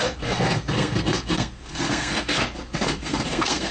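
Packing tape on a cardboard shipping box being slit with scissors and pulled off the cardboard, in a series of short, irregular scraping and ripping strokes.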